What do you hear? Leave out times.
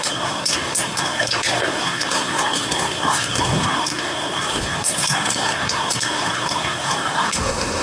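Small screwdriver clicking and scraping on the screws and plastic housing of a Philips AquaTouch electric shaver being taken apart, with scattered light clicks and taps of plastic parts being handled.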